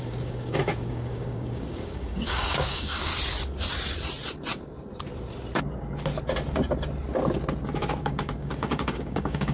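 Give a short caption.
Aerosol cooking spray hissing onto a metal loaf pan in two spurts, the loudest sound. After it comes a run of small clicks and knocks as cubed raw potatoes are tipped and scraped from a bowl into the pan.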